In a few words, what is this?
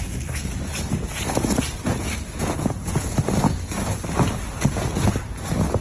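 footsteps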